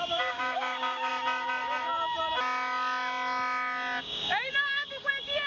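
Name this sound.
horn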